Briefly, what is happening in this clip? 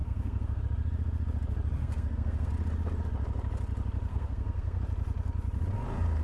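Yamaha Super Ténéré adventure motorcycle's parallel-twin engine running while riding a rough dirt track.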